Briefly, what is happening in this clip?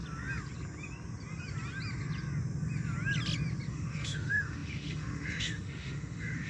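Many birds chirping and calling at once, short rising-and-falling chirps overlapping all the time, over a steady low background rumble.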